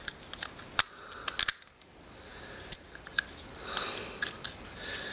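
Scattered small sharp plastic clicks and taps from hands handling a compact SJ4000 action camera, with a brief soft rustle about four seconds in.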